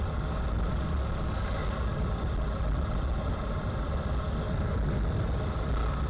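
Steady noise of riding a motorcycle, recorded on an action camera's built-in microphone without an external mic: heavy wind rumble over the running engine. It stops abruptly at the end.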